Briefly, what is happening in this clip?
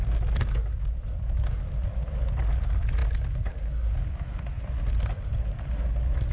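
A mountain bike ridden at speed over a dirt and gravel forest trail: a steady tyre and wind rumble on the camera microphone, with frequent small clicks and rattles from the bike over the rough ground.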